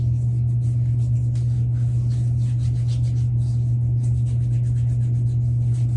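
Hands patting and rubbing aftershave onto freshly shaved skin, soft scattered skin-on-skin rubs, over a steady low hum that is the loudest thing throughout.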